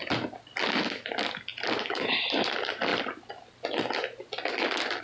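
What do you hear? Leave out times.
Plastic zip-top bag of powdered milk crinkling and rustling as it is handled, in irregular bursts of crackle with short pauses between them.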